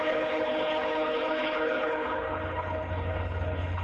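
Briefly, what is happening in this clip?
A VIA Rail F40PH-2 diesel locomotive's air horn blowing four blasts, long, long, short, long: the signal for a grade crossing as the train leaves the station. Under and between the blasts the diesel engine rumbles steadily and the coaches roll along the rails.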